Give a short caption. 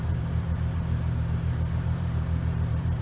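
A steady low hum with a fast, even pulsing in its lowest part and faint hiss above it.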